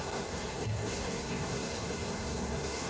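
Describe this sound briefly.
Bathroom basin tap running into a ceramic sink while a sponge scrubs the bowl under the stream.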